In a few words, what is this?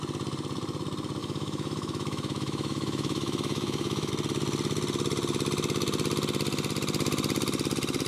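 tiller engine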